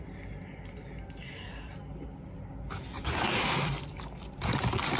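Taco Bell paper bag being handled: a brief rustle about three seconds in, then loud, continuous crinkling from near the end.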